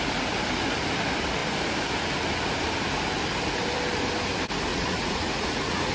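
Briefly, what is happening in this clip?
Steady, loud rush of falling water, as from a waterfall, with brief breaks a couple of times.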